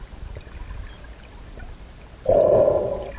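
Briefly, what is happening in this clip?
Swimming-pool water heard from underwater through the camera's housing: muffled gurgling and splashing from children swimming and kicking.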